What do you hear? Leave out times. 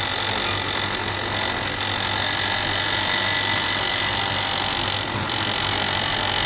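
Small electric motor and gears of a miniature toy train in a lit Christmas village ornament, running steadily: a constant low hum under a thin high whine that grows and fades as the train goes round.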